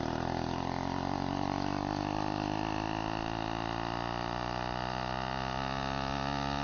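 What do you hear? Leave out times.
Zeda PK80 two-stroke motorized-bicycle kit engine (80cc/66cc) at full throttle.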